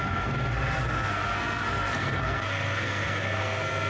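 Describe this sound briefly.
Steady hum of refrigeration machinery from walk-in cold-store compartments.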